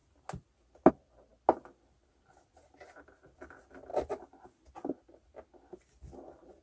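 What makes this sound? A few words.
plastic cover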